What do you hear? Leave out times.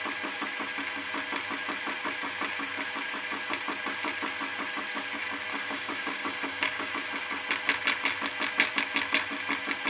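Milling machine running with a fly cutter facing a rusty steel block.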